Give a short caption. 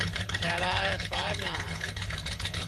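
Classic car engines running at a slow crawl, a steady deep rumble.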